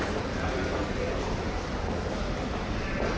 cologne - bonn, airport, eingangshalle, abflug - cologne - bonn, airport, eingangshalle, abflug
soundmap: köln/ nrw
atmo im eingangsbereich abflug des koeln - bonner flughafens, morgens - durchsagen, schritte, rollende koffer, mobilfunkfrequenzen und gespräche
project: social ambiences/ listen to the people - in & outdoor nearfield recordings - listen to the people
5 June 2008